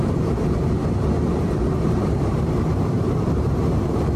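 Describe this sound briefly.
Steady low rumble of cabin noise inside an Airbus A330neo airliner.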